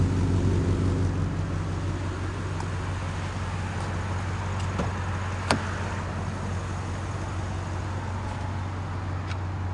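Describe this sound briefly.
2012 Ford F-250 pickup's engine idling with a steady low hum, with a few sharp clicks over it.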